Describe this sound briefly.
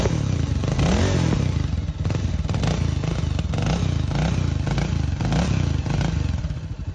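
Bajaj Avenger 220's single-cylinder four-stroke engine starting and running, freshly revived after five years of sitting with a cleaned carburettor.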